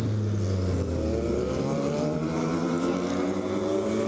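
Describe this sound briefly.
Motorcycle engine under way.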